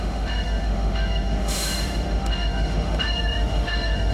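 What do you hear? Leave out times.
Norfolk Southern diesel freight locomotives pulling a train of oil tank cars approach and pass.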